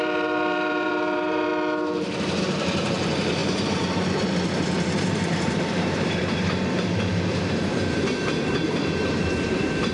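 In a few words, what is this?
freight train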